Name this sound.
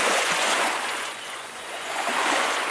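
sea waves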